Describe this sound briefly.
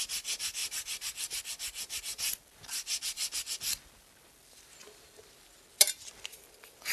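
Hand nail file, a curved 180-grit board, rasping back and forth across a hard cured acrylic-and-gel nail to straighten its sides.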